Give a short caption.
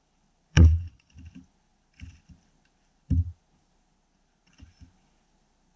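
Fire axe striking and splitting frozen spruce rounds: sharp, heavy thunks.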